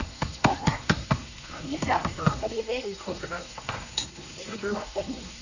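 Wooden spoon stirring chicken in curry sauce in a wok, knocking against the pan several times in quick succession near the start, then scraping and squeaking against the pan, over a steady sizzle of simmering sauce.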